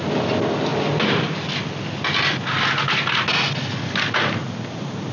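Kitchen clatter at a sink: a sharp knock about a second in, then a quick run of clinks and knocks, and one more near the end, over a steady low hum from the old film soundtrack.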